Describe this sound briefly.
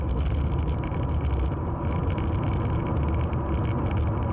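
Steady wind and road rumble on a bicycle-mounted camera's microphone as the bicycle rides along a paved road, with frequent small knocks from bumps in the surface. Car traffic passes close by.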